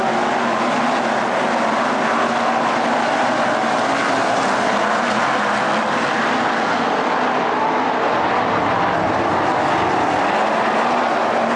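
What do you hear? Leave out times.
A pack of 410 winged sprint cars racing, their 410-cubic-inch V8 engines blending into a steady, unbroken drone whose pitch wavers up and down as the cars go around the track.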